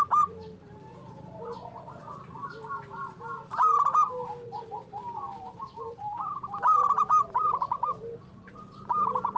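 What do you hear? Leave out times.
Zebra doves (perkutut) cooing in the rolling, pulsed phrases typical of the species.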